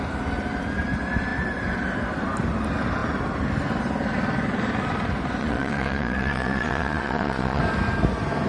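A distant siren wailing slowly up and down, twice, over a steady low rumble.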